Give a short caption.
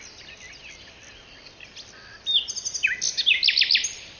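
A small songbird singing.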